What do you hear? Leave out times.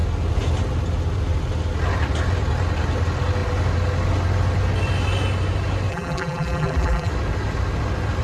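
Steady low rumble of a motor vehicle moving in road traffic, with a few brief high-pitched tones scattered through.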